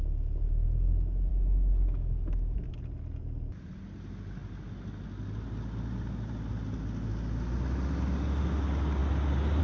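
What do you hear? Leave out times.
1997 Jeep Cherokee XJ's 2.5 turbo diesel engine working off road.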